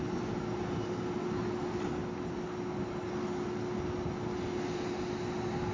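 JR East E233 series 5000 electric train standing at the platform, humming steadily with one constant tone over an even wash of noise from its onboard equipment.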